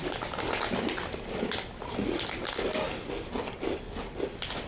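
Plastic snack wrapper crinkling softly as it is handled, in short scattered crackles.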